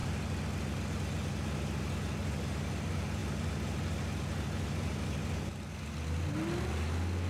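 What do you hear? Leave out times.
Holden 308 V8 with a Quadrajet carburettor running on an engine dyno.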